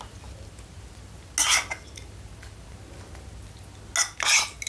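Metal spoon scraping and clinking against a ceramic bowl while scooping out thick chili sambal, in three short bursts: one about one and a half seconds in, then two close together near the end.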